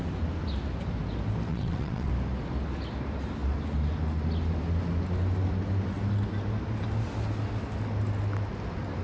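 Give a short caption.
Street traffic rumble.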